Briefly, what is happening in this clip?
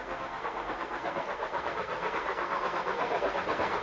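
Dapol 7mm O gauge Terrier model locomotive running under power with a freight train: a steady whirr from its motor and gears over fast clicking of the wheels on the track, swelling and fading gently in loudness.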